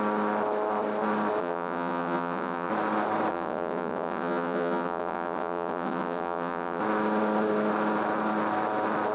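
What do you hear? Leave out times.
Electric motor and propeller of a radio-controlled ASW-28 glider heard from on board, a steady buzzing whine with air rushing past.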